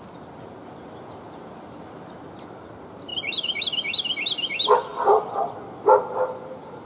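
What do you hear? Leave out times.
Steady shore noise from surf and wind.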